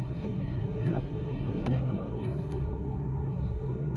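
Car engine running with a steady low hum, heard from inside the car's cabin, with a sharp knock about two seconds in.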